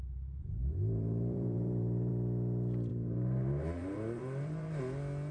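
Infiniti Q60's engine heard from inside the cabin during a hard launch: the revs jump up about half a second in and hold level for a couple of seconds, then climb again and dip once near the end as the transmission shifts up.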